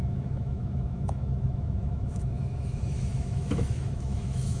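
Vehicle engine idling: a steady low rumble, with brief faint rustles of handling about four seconds in and at the end.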